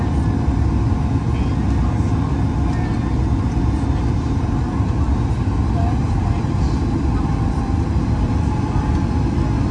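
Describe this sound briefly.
Steady cabin noise inside a Boeing 737 MAX 8-200 airliner in flight: an even, unbroken rumble of engines and airflow, heaviest in the low end.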